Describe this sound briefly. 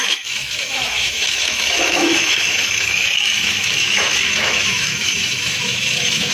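Battery-powered toy steam locomotive running, its small motor and gears whirring with a light rattle.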